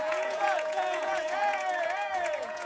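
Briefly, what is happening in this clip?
Audience applauding and cheering, with many shouts and whoops over steady clapping.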